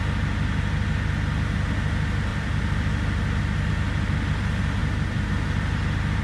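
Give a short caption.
Vehicle engine idling steadily, heard from inside the car.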